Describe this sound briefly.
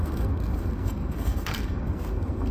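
Small accessory packaging being handled and opened: soft rustling and scraping.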